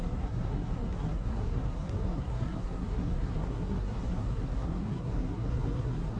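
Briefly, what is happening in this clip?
Steady low drone of a truck driving on the highway, engine and road noise heard from inside the cab.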